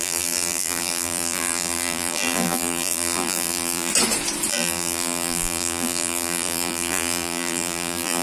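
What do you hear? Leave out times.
Metal ladle stirring fish curry in a stainless steel pot.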